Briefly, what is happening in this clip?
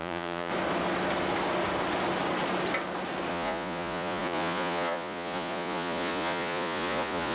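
Potato harvester at work in the field: its conveyors and rollers clatter with potatoes and soil over the steady drone of a tractor engine.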